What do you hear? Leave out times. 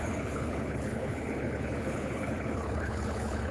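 Mercedes-Benz six-cylinder truck diesel engine running steadily at idle, with no exhaust manifold fitted. The engine is freshly overhauled, with newly calibrated injectors and injection pump.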